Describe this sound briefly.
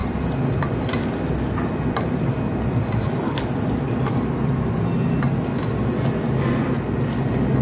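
Potatoes and tomatoes sizzling in a pot as a spatula stirs them, with scattered clicks and scrapes of the spatula against the pot, over a steady low hum.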